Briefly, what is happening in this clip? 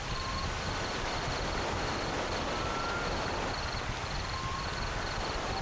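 Short whistled chirps from birds, some sliding up or down in pitch, scattered through a background of hiss. Under them runs a steady, high, finely pulsing tone.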